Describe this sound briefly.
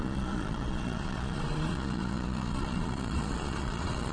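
Volvo A40F articulated dump truck's 16-litre six-cylinder diesel engine running as the truck drives away and turns back.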